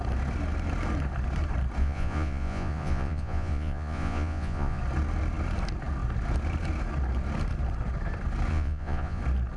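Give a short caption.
ATV engine running while the quad rides over rocky dirt trail, with a heavy low rumble and scattered knocks as the tyres and suspension jolt over rock.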